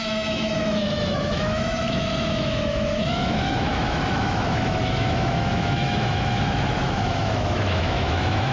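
FPV quadcopter drone's motors and propellers whining steadily, the pitch wavering with throttle: it dips about a second in and again near the end, then climbs. A low rushing noise runs underneath.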